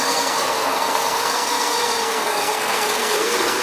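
AmpFlow M27 electric motor, through a 3:1 gear reduction and a chain, turning the walker's two half-inch ACME screw actuators under load as they lift a person from sitting to standing. It is a loud, steady whine over broad mechanical noise, the pitch sagging a little and picking up again about three and a half seconds in.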